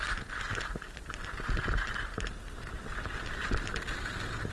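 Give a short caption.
Skis sliding and carving on groomed, packed snow.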